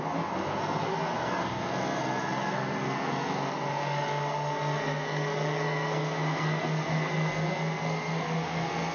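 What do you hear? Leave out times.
GM New Look T6H-5307N transit bus heard from inside the cabin as it accelerates.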